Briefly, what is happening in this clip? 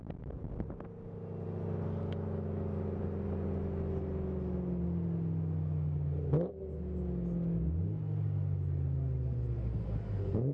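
Car engines accelerating hard through the gears: the engine note climbs, drops at each shift and climbs again.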